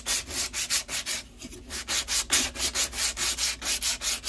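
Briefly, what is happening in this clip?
Handheld gas torch burning steadily with its flame on a wooden axe handle, scorching the wood.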